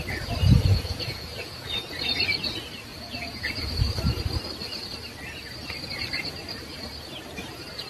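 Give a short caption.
Insects trilling in a steady, high-pitched, pulsing chorus.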